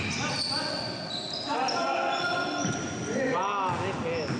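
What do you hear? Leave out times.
Basketball game sounds in a large hall: a ball being dribbled on the hardwood floor, sneakers squeaking in short rising-and-falling chirps, and players' voices calling out.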